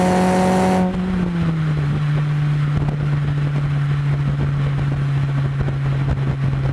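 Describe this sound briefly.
Mitsubishi Colt CZT's 1.5-litre turbocharged four-cylinder heard through its exhaust: cruising steadily.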